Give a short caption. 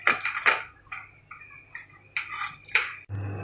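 A steel ladle tapping and scraping against an aluminium pot and a ceramic bowl, a few faint scattered clicks.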